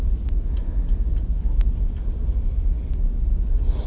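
Dry-erase marker drawing strokes on a whiteboard: faint scattered ticks over a steady low room rumble, with a brief higher squeak right at the end.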